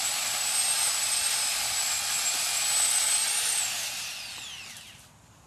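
Corded electric pole chainsaw running at full speed with a steady high whine for about four seconds. Then the trigger is let go and the motor spins down, its pitch falling over about a second and a half.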